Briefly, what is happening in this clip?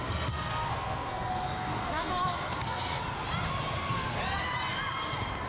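The noise of a large hall full of volleyball courts: many players' and spectators' voices calling and chattering, with volleyballs being struck and bouncing on the hard court floors again and again.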